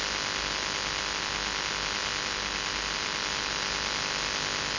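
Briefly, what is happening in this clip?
Steady hiss with an electrical mains hum and no other sound: the noise floor of an old analogue videotape recording.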